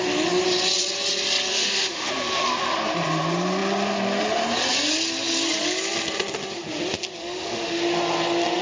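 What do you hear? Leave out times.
Two drift cars sliding in tandem: their engines revving up and down over and over with the throttle, over continuous squeal from the spinning rear tyres.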